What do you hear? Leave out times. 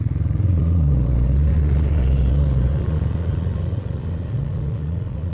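Street traffic: a car passes close by.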